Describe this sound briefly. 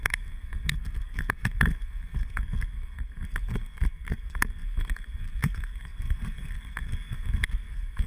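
Wind buffeting the microphone as a snowboard scrapes and chatters down a tracked-up groomed slope.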